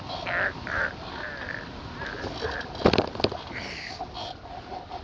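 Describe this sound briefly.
Wind rushing over the hang glider and its microphone as it lands, with the pilot's short grunts and breaths.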